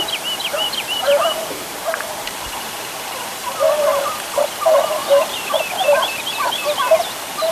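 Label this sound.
hounds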